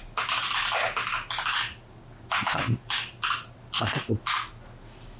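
Typing on a computer keyboard in a few quick runs of keystrokes, stopping about four and a half seconds in.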